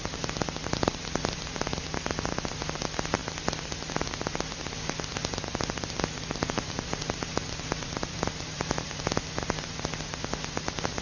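Steady hiss and hum with dense, irregular crackling clicks: the noise of an old film or tape transfer. No gunfire or other sound from the scene stands out.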